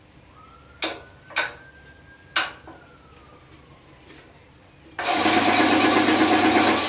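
The bandsaw's push-button switch clicks three times without the machine starting, because its cabinet-door safety interlock is not engaging. About four and a half seconds in comes a loud mechanical buzzing rattle lasting about two seconds, which then fades, and there is one more click near the end.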